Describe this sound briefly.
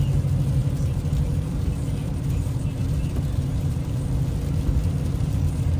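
Car road noise heard from inside the cabin.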